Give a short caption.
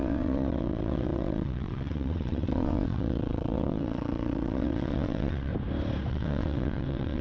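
Engine of a 900 cc ride running under way, its revs rising and falling, with clatter and scraping from the machine mixed in.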